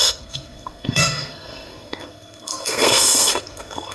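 A person eating salad close to the microphone: two brief hissy slurps through pursed lips, one at the start and one about three seconds in, with chewing between them and sharp mouth or fork clicks about a second in and near the end. A faint steady hum runs underneath.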